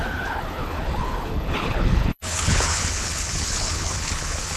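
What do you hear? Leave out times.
Wind buffeting the camera microphone while skiing, with the hiss of skis sliding over snow.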